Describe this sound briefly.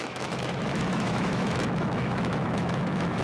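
Mascletà firecrackers going off in rapid succession.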